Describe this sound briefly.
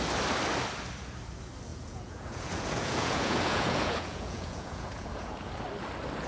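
Small sea waves breaking and washing up the sand at the water's edge.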